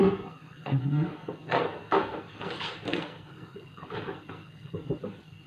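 Banana pieces being scraped off a plastic cutting board into a blender jar: a series of short knocks and clatters, the loudest just after the start.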